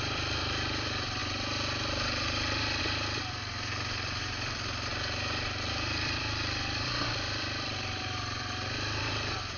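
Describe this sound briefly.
Yamaha Raptor 350 quad's single-cylinder four-stroke engine running under light throttle on a slow trail ride, its revs rising and falling gently with no sharp changes.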